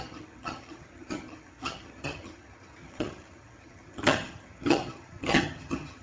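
Large steel tailor's shears cutting through black fabric: a run of short, crisp snips about once every half second, a few heavier ones with a dull knock near the middle and end.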